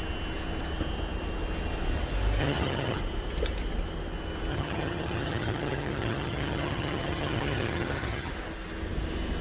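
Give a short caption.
Car driving: steady road and engine rumble, with a faint constant hum.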